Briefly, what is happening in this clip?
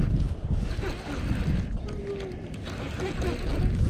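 Wind buffeting the microphone in an uneven low rumble that swells and dips.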